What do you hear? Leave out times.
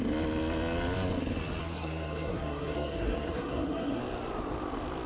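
KTM motorcycle engine under way, revving up and easing off over and over, its pitch rising and falling with a few brief throttle-offs.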